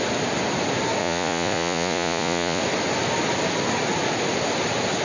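White-water rapids rushing over river boulders: a steady, unbroken noise of churning water.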